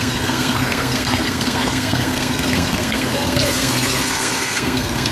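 Kitchen faucet running steadily over berries held in a plastic clamshell container, the water spattering off the plastic into a stainless steel sink.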